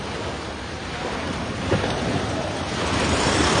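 Small waves washing up onto a sand-and-pebble beach, a steady rushing hiss that grows louder over the last couple of seconds, with a brief knock about two seconds in.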